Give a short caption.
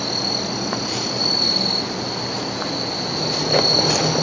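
Insects, crickets by their sound, chirring in a steady, high-pitched, slightly pulsing chorus, with a faint low hum underneath and a few soft clicks.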